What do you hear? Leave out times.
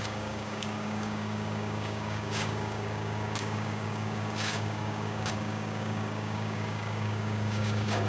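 Spatula tapping and scraping on a steel flat-top griddle as pancakes are flipped: about half a dozen short, sharp clicks spread out, over a steady low hum.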